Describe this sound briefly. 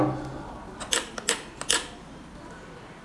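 Cordless drill driving screws into a smart door lock's panel, its motor running in three short bursts, the last the longest. A few sharp clicks and knocks follow.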